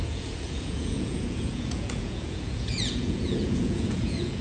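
Sparrows chirping: one quick falling chirp about two and a half seconds in, then a few fainter short chirps, over a steady low outdoor rumble.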